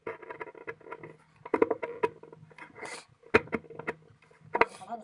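Wide bench chisel paring thin shavings from the edge of a softwood block by hand: a series of short scraping strokes, with a few sharp clicks in the second half.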